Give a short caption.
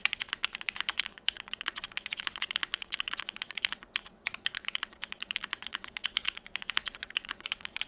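Fast, continuous typing on a custom gasket-mounted E8.5 mechanical keyboard with lubed Op Black switches, a foamed polycarbonate plate, tape mod and GMK Ursa keycaps: a dense stream of keystroke clacks, broken by a few brief pauses.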